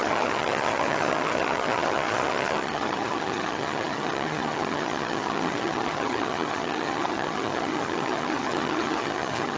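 Shallow rocky stream flowing over stones and small rapids: a steady rush of running water. The sound shifts slightly about two and a half seconds in and cuts out for an instant near the end.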